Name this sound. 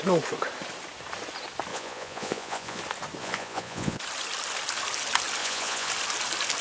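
outdoor ambience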